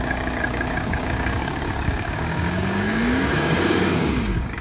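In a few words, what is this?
car engine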